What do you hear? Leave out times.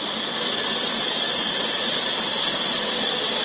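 Steady high-pitched drone of insects in forest ambience.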